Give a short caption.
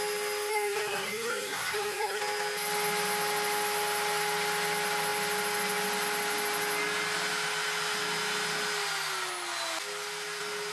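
Router spindle of a homemade CNC router whining steadily as an end mill cuts a pocket into an aluminium plate.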